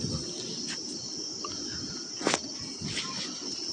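Insects chirring steadily in a continuous high-pitched band, with a single sharp click about two and a half seconds in.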